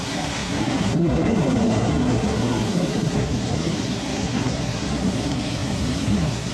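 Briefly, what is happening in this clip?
Thunder.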